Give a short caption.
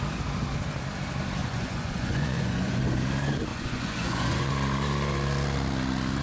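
Sport motorcycles pulling away and riding off, engines running with the revs rising and falling, among them a Honda CBR1000RR Fireblade's inline-four through a Moriwaki aftermarket exhaust. Other road traffic runs underneath.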